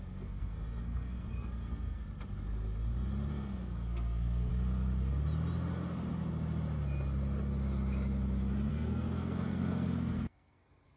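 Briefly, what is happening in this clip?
Off-road vehicle's engine working under load.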